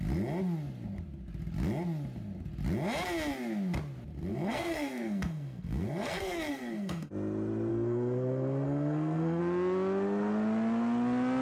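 Kawasaki ZX-10R's even-firing, flat-plane inline-four exhaust, the smooth continuous note that comes from a power stroke on every half-turn of the crank. It is revved in about five quick blips, each rising and falling, then cuts abruptly to a steady pitch climbing as the bike accelerates, dipping briefly near the end.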